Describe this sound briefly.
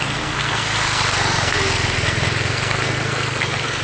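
Fast-flowing floodwater from a river overflowing after heavy rain, rushing across a road as a steady wash.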